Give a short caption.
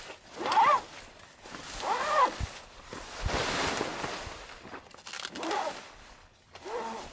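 A zipper being pulled in several short strokes, each a buzzing rasp that rises and falls in pitch.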